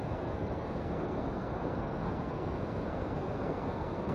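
A steady, loud rushing noise with no distinct tone or separate events.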